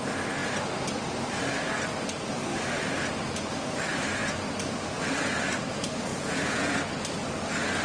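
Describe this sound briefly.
OPP film laminating machine with a chain-knife cutter running at production speed.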